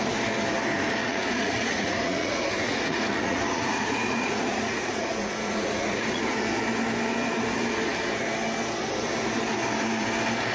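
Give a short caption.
Cordless stick vacuum cleaner running steadily on carpet, its motor whine and rush of air swelling and easing a little as the floor head is pushed back and forth over a pile of glitter.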